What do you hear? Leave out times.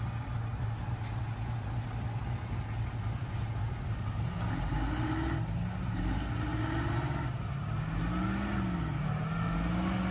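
Heavy diesel engines of an FMTV army 6x6 truck and a lifted pulling truck running hard under load in a tug-of-war, the revs rising and falling again and again over a steady deep drone.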